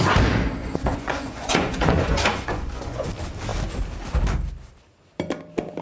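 Kitchen clatter of an oven door and a dish being handled, with knocks and scrapes that stop abruptly about four and a half seconds in. Near the end a sharp click and a few short knocks, like a door being opened.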